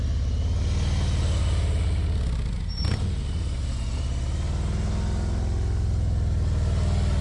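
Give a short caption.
Harley-Davidson Ultra Limited's V-twin engine running at low speed as the heavy touring bike rides slowly back and forth, its sound rising and falling in pitch and loudness as it passes close by and moves off again several times.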